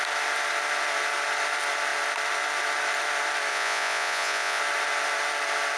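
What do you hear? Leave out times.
A steady mechanical hum with a row of evenly spaced overtones over a light hiss.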